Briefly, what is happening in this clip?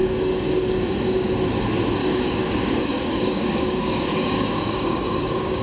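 Boeing 747 freighter's jet engines running as it rolls past close by on the ground: a loud, steady rumble with a high whine.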